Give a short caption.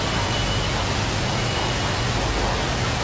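Steady hiss with a low hum from a running cryolipolysis slimming machine, its fans and vacuum pump working during a treatment demonstration.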